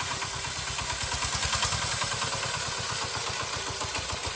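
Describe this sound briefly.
Kentavr MB 1010DE-6 heavy single-cylinder diesel walk-behind tractor chugging steadily as it drives with its trailer over rough grassy ground.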